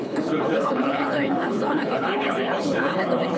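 A person speaking over steady chatter of many voices, in a large, busy hall.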